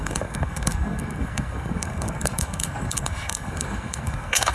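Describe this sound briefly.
Wood campfire of thin sticks crackling.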